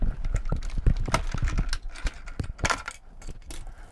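Die-cutting machine cutting a balloon shape out of paper with a die, giving a run of irregular clicks and knocks.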